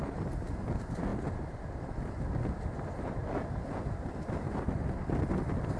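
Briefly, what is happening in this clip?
DR1A diesel multiple unit running along the line, with steady rumble from wheels and running gear and irregular clicks and knocks from the rails.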